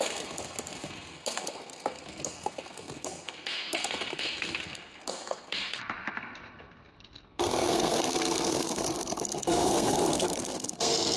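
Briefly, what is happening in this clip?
Glass marbles rolling and clacking against each other and the tracks of a marble run.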